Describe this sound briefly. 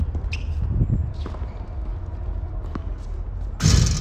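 Tennis ball struck by rackets and bouncing on a hard court, a few sharp scattered pops, over a steady low rumble.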